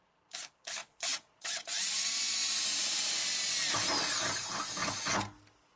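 Cordless drill with a twist bit drilling a pilot hole up through the van's sheet-metal roof: four short trigger bursts, then about three and a half seconds of steady drilling. It stops suddenly about five and a half seconds in, once the bit is through the metal.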